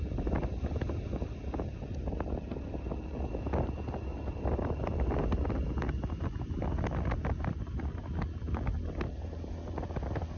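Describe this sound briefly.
Wind buffeting the microphone of a moving motorcycle, a steady low rumble broken by irregular knocks, with the bike's engine and tyres running underneath.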